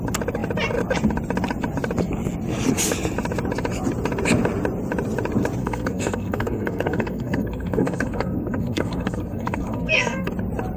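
Domestic cat meowing, with a clear call about ten seconds in.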